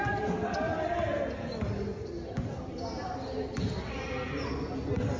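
A basketball dribbled on a hard court, a handful of sharp bounces about a second apart, under players' voices calling out.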